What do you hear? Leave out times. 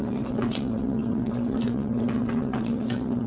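Close-up eating of ramen noodles: wet chewing and mouth clicks, with scattered short smacks, over a steady low hum.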